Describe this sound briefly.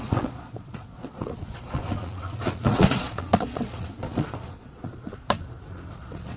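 A dog and a rooster scuffling: paws and claws scrabbling on a leather couch, with sharp knocks in irregular bursts.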